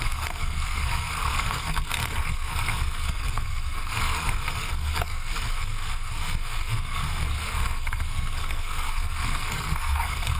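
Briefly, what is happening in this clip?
Windsurf board planing at speed over chop: a continuous rush of water and spray with irregular slaps of the hull on the waves, and wind buffeting the board-mounted camera's microphone as a low rumble.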